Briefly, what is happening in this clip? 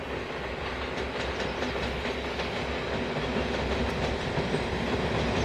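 Container freight train hauled by an EF64 electric locomotive rolling across a bridge.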